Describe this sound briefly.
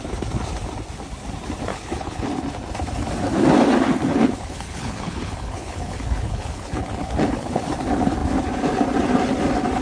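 Wind buffeting the microphone over the scrape of a snowboard sliding across packed, groomed snow while riding downhill.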